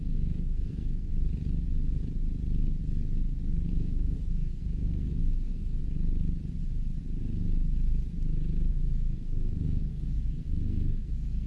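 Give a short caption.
A kitten purring steadily: a low, continuous rumble that swells and eases in waves.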